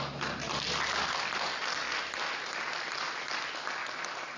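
Audience applauding, a dense patter of many hands clapping that swells in the first second and slowly dies away toward the end.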